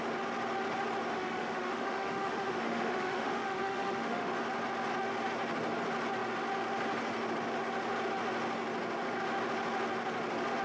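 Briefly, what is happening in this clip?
Giddings & Lewis horizontal boring mill running steadily.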